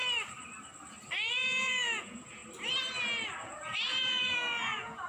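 Domestic cat meowing insistently, four long meows in a row, each rising then falling in pitch.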